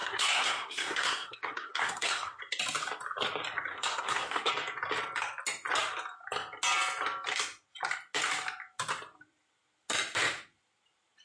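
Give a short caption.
A metal ladle stirring mussels in a metal wok.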